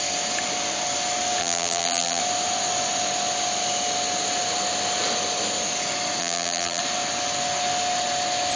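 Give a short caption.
Pressure washer running, its water jet hissing against the finned condenser coil of a split AC outdoor unit as the coil is cleaned, with a steady whine under the spray.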